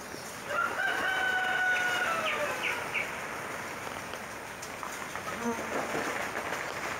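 A rooster crows about half a second in: one long held call that falls away at the end, followed by a few short high notes. Underneath, bees buzz faintly around the annatto flowers.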